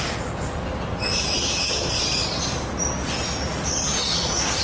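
Flat paintbrush swishing in repeated strokes, brushing a thinned base coat of oil paint onto a plywood panel. High chirping sounds over it, loudest about a second in and again near the end.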